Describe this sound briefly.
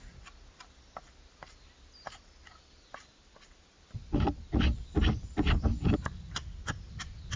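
Sharp strikes on wood: a few knocks early.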